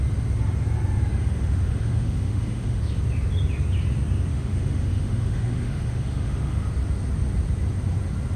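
Steady low rumble of outdoor background noise, with a few faint bird chirps near the start and about three seconds in.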